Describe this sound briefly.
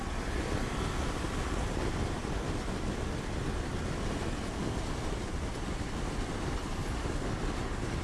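Ducati Multistrada V4S being ridden at road speed: a steady rush of wind over the microphone, with the V4 engine running underneath.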